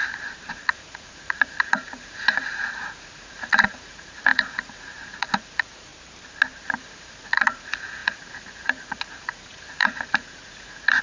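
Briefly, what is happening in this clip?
Water lapping and splashing against a waterproof camera housing held at the sea surface, with irregular sharp clicks and short knocks.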